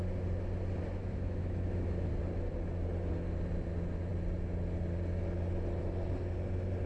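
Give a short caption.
Suzuki GSX-R1000 K7's inline-four engine running at a steady speed while the motorcycle cruises, with wind noise on the helmet microphone.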